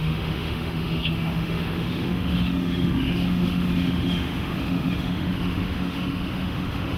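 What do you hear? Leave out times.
Twin Mercury 225 HP four-stroke outboard engines running with the boat under way, over a steady rush of wind and water.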